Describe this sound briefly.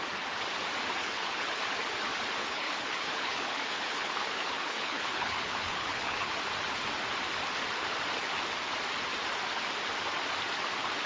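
Creek water spilling over a beaver dam of sticks, a steady rushing noise.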